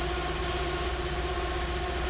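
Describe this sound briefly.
Steady drone of heavy machinery, with several steady humming tones over a low rumble that neither rises nor falls.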